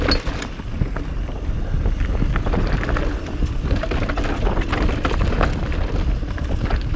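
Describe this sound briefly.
Mountain bike riding down rocky dirt singletrack. Wind rushes over the microphone, tyres roll over loose rock, and the bike rattles with many small knocks.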